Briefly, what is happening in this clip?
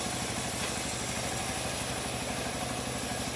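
Homemade engine-driven bandsaw mill running steadily while its blade rips through a teak log.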